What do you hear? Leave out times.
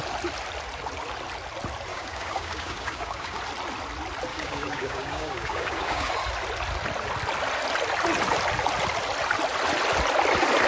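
Shallow river water splashing and sloshing as a person wades and works a bamboo polo trap and an arm through the water, over flowing water, with irregular louder splashes.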